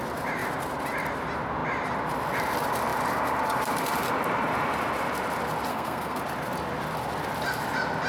Soundscapes > Urban
Every morning I feed a group of crows in my neighborhood. Usually they are more vocal but they don't care for the microphone even though it is hidden inside. This is the crows swooping in and landing on the fire escape where the food is, you can also hear the little tinking when they pick something out of the bowl.
field-recording, caw